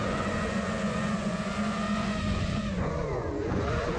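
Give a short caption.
Five-inch FPV quadcopter's motors and propellers whining.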